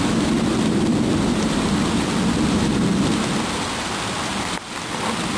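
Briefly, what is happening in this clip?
Thunder rumbling continuously through steady rain, the low rumble swelling and easing.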